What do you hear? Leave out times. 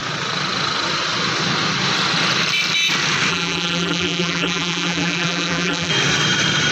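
Steady running noise of motor vehicles, with a low hum throughout.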